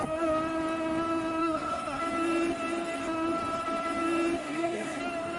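Traxxas M41 Widebody catamaran RC boat's brushless motor running at a steady high-pitched whine as the boat drives over snow, heard from a camera mounted on the hull. The pitch rises slightly near the end.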